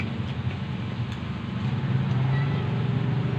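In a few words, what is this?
cat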